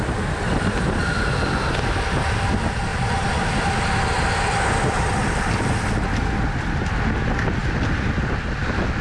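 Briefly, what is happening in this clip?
Wind buffeting the microphone of a camera on a bicycle ridden at race speed, with a steady road rumble beneath.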